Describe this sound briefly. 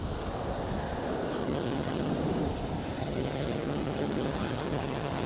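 Breaking ocean surf rushing around a kayak, with wind buffeting the microphone.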